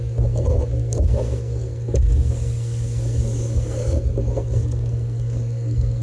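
AMT ultrasonic poultry welder spot-welding a perforated poly egg belt: a few sharp knocks as the gun's tip is set down on the belt, then a faint hiss for about two and a half seconds as it welds, over a steady low hum.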